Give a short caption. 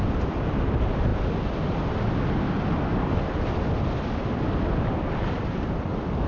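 Ocean surf surging and breaking over a rocky ledge, a steady rushing wash of water, with wind buffeting the microphone.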